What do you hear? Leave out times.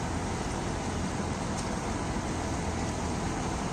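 John Deere 5310 tractor (55 hp) running steadily under heavy load while driving a tractor-mounted combine harvester through tall, tough white corn stalks. The hard stalks keep loading the machine and jamming its reel.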